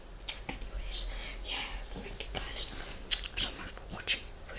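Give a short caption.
Close-up whispering into the microphone, hissy and breathy, broken by many sharp mouth clicks.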